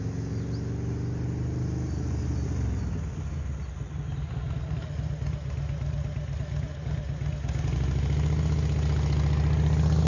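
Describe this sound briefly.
Big V-twin touring motorcycle pulling away in first gear.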